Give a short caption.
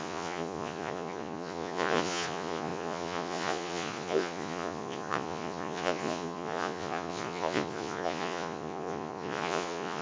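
Small motorboat under way on choppy sea: a steady rush of motor, water and wind noise on the microphone, with frequent short knocks.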